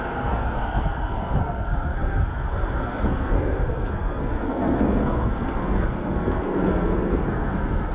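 Motor traffic going by on a busy road, heard from a moving bicycle, with wind rumbling on the chest-mounted action camera's microphone. It is a steady, loud noise that swells a little around four seconds in and again near the end.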